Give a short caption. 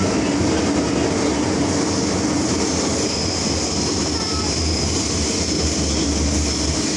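Running noise of an MTR Island Line M-Train, heard from inside the carriage while it travels: a steady loud rumble and hiss of the train in motion.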